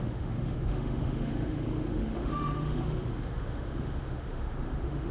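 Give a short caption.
Steady city street ambience: road traffic from cars passing along the avenue, with a low rumble throughout and a few brief faint high tones.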